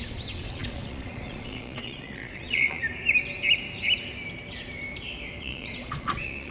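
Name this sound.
bird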